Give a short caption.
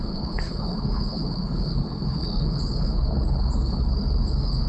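Steady, high-pitched insect trill.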